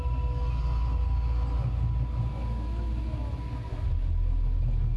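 Deep, steady rumble of the Mirage volcano show's eruption effect, stepping up louder about three and a half seconds in, with faint sustained tones above it.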